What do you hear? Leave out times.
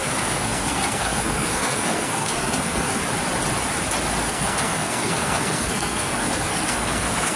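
Heavy tropical rain falling in a steady downpour, an even hiss with scattered drops ticking on nearby surfaces.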